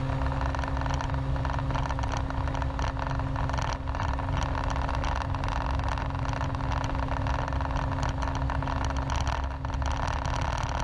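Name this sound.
airplane engine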